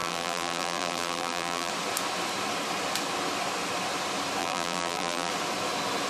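Coal forge blower running: a steady rush of air through the fire pot as the corn fuel starts to catch, with a couple of faint ticks.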